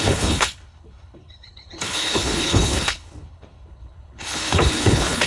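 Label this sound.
electric drill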